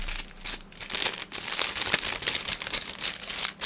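Clear plastic packaging bag crinkling and rustling in the hands as a phone case inside it is pulled out of its box and handled: rapid, dense crackles with short pauses.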